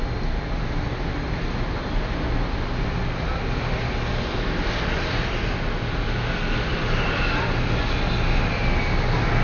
Zhongzheng Road, Zhongli City - Intersection
The corner of the road, Traffic Noise, Zoom H4n + Soundman OKM II